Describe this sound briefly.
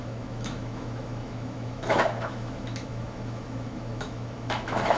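Coloring supplies being handled.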